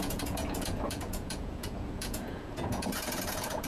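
Ratchet pawls on the crankshaft of a homemade float-driven water displacement gravity engine clicking as the shaft rocks up and down. The clicks come in irregular runs, with a denser burst of quick clicks about three seconds in.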